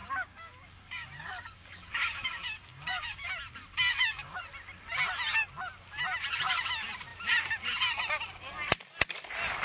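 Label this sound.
goose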